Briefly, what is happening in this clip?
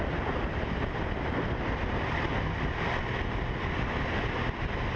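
Onboard sound of a racing kart at speed: its engine running hard close by, mixed with wind noise on the microphone.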